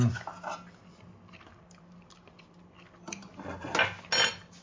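A metal spoon scraping and clinking against a stainless steel pot as tortellini are spooned out onto a plate. The sharpest, ringing clinks come in a short cluster near the end.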